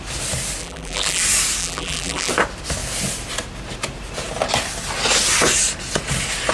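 Thick paper pages of a hardback coloring book being turned by hand: two papery swishes about four seconds apart, with light rubs and taps of fingers on the paper between them.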